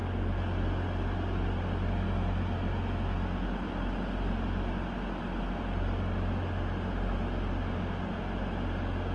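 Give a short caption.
TransPennine Express Class 802 bi-mode train moving slowly over pointwork: a steady low drone under a constant rumble.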